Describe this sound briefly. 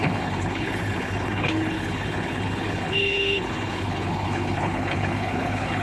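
JCB 3DX backhoe loader's diesel engine running steadily as the backhoe digs and loads soil.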